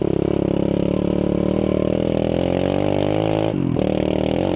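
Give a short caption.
125cc Zongshen single-cylinder four-stroke pit bike engine running under way, its revs rising and falling as the rider opens and closes the throttle.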